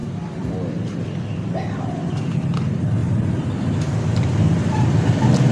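A motor vehicle engine running steadily in the background, growing louder toward the end.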